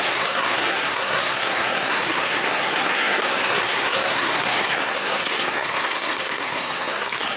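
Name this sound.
rain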